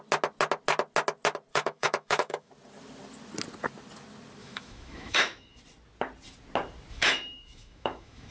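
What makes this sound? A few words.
forging hammer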